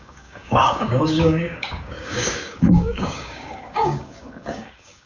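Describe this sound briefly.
A man gasping, breathing hard and groaning in short bursts with no words, from the burn of a superhot Dragon's Breath chilli.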